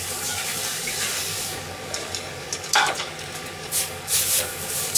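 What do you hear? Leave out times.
Clams steam-frying in garlic olive oil inside a covered saucepan on a gas burner: a steady hiss of steam escaping under the lid, which is spinning round on the steam.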